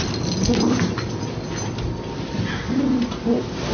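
A few faint, short vocal sounds, about a second in and again near three seconds, amid soft rustling of bedding.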